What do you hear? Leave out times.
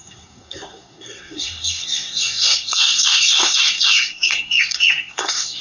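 Birds chirping.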